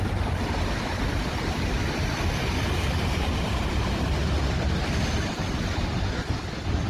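Road traffic passing close by: a flatbed lorry and several cars drive past, a steady low rumble of engines and tyres.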